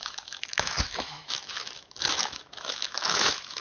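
Clear plastic packaging bag rustling and crinkling as it is handled and pulled open, in irregular bursts that are loudest in the second half, with a couple of sharp clicks about a second in.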